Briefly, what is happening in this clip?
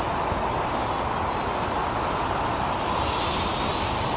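Syma toy quadcopter's small motors and propellers buzzing in flight, a faint whine that rises and falls as it moves, under a steady hiss.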